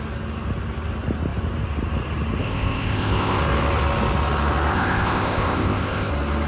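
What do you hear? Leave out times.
1980s John Deere tractor's diesel engine running, heard from inside the cab.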